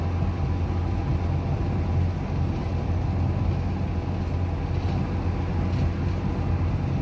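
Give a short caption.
Dennis Dart SLF bus's Euro 3 Cummins engine running at a steady, unchanging speed, heard from inside the bus, with a low drone and faint steady whines.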